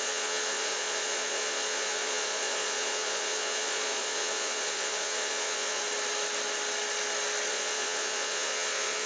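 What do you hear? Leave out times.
Belt grinder running with a steady hum over an even hiss while a knife edge is sharpened on the slack, unsupported part of a 500 grit abrasive belt, smoothing a coarser 220 grit edge.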